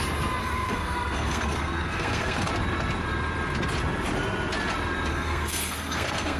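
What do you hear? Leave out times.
Peterbilt 320 garbage truck with a DaDee Scorpion automated side-loader arm. Its engine runs throughout.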